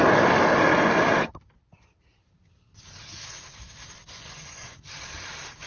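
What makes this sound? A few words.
gas torch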